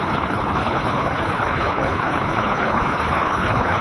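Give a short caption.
Steady rush of water tumbling over rocks in a waterfall's cascade, an even hiss with no breaks.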